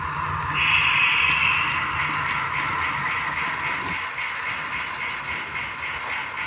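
Model railroad locomotive sound on an operating layout: a steady high hiss and hum, with a ringing tone that comes in about half a second in and then turns into a regular pulse about three times a second.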